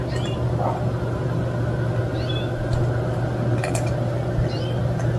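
Steady low machine hum, with faint short chirps every second or two and two sharp clicks in the second half.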